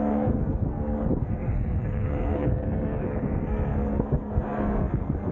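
Heavy wind buffeting the microphone, over a steady electric whine from the Kingsong S22 Pro electric unicycle's hub motor as it rides.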